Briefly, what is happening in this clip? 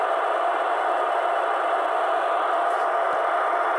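Steady FM receiver hiss from a TYT TH-9800 VHF transceiver's speaker, squelch open on the 145.800 MHz space station downlink while the station is not transmitting.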